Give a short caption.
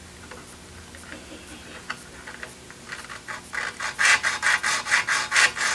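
Small blue diamond hand hone rubbing in quick back-and-forth strokes along the bevel of a guillotine paper cutter's bottom blade, sharpening the edge.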